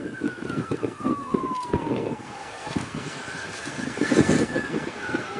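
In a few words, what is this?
siren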